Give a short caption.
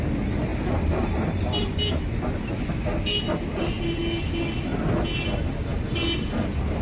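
Inside the cab of a moving intercity coach: the engine and road noise run steadily.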